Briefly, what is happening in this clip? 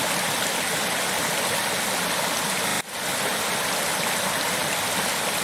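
Shallow stream running over stones and around mossy rocks, a steady rush of water.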